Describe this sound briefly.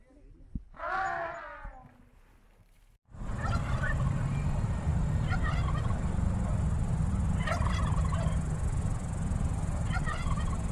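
A sequence of animal calls.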